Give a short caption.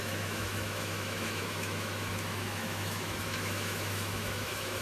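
Rice vermicelli being stir-fried in a non-stick pan: a wooden spatula tosses and scrapes the noodles, with a few short taps against the pan over a light sizzle. Under it runs a steady low hum.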